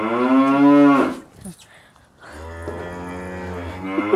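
Gir cattle mooing: a long low moo that rises in pitch and cuts off about a second in, then after a short pause a second long moo that starts about halfway through and grows louder toward the end.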